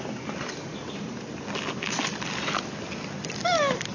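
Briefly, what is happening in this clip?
Newborn pig-tailed macaque crying.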